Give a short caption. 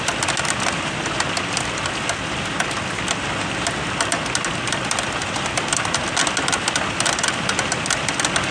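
Thunderstorm rain: a steady hiss with many sharp, irregular ticks of drops tapping close by.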